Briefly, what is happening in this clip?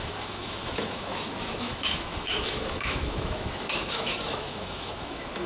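Scattered short, sharp clicks and snaps at irregular times over a faint steady low hum.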